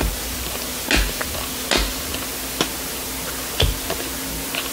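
Stiff chromium Panini Prizm trading cards being slid and flipped through in the hand, giving faint, sharp clicks about once a second against near silence.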